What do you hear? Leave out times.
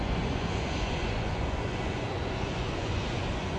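Airbus A320-232's twin IAE V2500 turbofans at takeoff power through the takeoff roll and climb-out.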